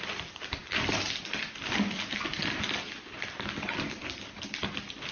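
Packaging rustling and crinkling as trainers are worked out of their box by hand, with scattered irregular taps and clicks.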